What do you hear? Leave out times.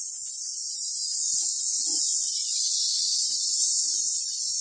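Compressed-air paint spray gun with a siphon-feed cup, hissing steadily as it sprays a coat of paint.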